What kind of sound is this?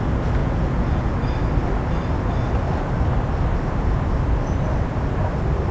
palafrugell campanes
church, dong, campanes, palafrugell, church-bell, bells, bell